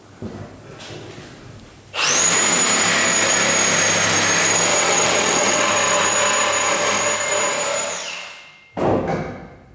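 A few light knocks, then a high-speed power tool runs with a steady high whine for about six seconds. It spins down with a falling pitch, and a loud clank follows about eight and a half seconds in.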